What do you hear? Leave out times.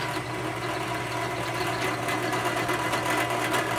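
Drill press motor running steadily while its bit is fed down into a wooden pen blank clamped in the vise.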